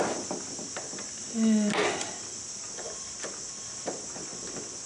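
Light clicks and taps of a steel screwdriver being picked up and seated in the large slotted screw of a rifle bolt handle, with a sharper knock about two seconds in. A steady high hiss runs underneath.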